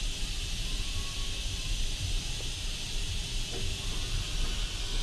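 Steady, loud hiss of a vacuum bleeder running on the clutch hydraulics, with a low rumble underneath, during the hydraulic-system bleed of an R-tronic gearbox.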